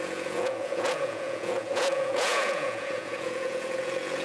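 2008 Suzuki GSX-R600's inline-four engine idling, then revved in quick throttle blips between about a half and two and a half seconds in, the revs rising and falling before it settles back to idle. It breathes through an aftermarket slip-on megaphone muffler with the factory catalytic converter still in place, and is fairly loud.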